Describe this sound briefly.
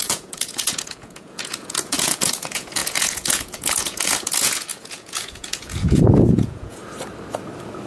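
A cardboard trading-card hanger box being handled and pried open by hand close to the microphone: a run of crinkling, tearing and clicking.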